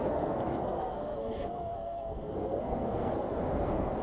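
Wind rushing over the action camera's microphone in flight under a tandem paraglider, a steady noise. A faint wavering voice sounds under it between about one and three seconds in.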